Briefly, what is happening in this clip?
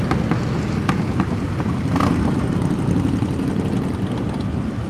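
Motorcycle engines running as bikes pass along the street.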